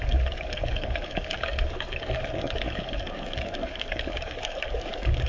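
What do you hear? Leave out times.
Muffled underwater ambience heard through a GoPro's waterproof housing.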